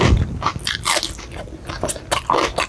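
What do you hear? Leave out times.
Close-up eating sounds: wet chewing, lip smacks and crunching of rice and fried fish eaten by hand, in a quick uneven patter of small clicks.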